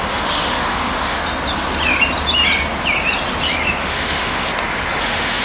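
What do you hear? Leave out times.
Several birds chirping and trilling over a steady low outdoor background hum.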